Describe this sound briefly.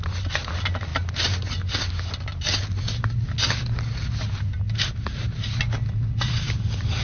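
Compact snow shovel digging and scraping into packed snow, a run of short crunching scrapes over a steady low hum.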